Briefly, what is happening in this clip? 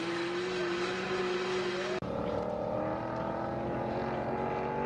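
Engines running with a steady, pitched drone that drifts slowly in pitch.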